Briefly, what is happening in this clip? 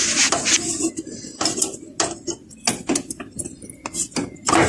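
Steel gearbox parts of a Taral M51 two-wheel tractor clinking and knocking as a shaft and gear are worked into the housing by hand.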